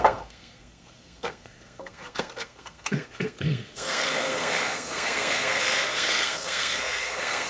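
Light clicks and rubbing of handling, then, a little past halfway, an airbrush starts with a sudden, steady hiss of air and paint spraying, wavering slightly as the spray passes over the surface.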